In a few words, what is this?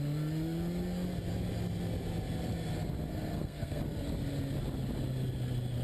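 motorcycle engine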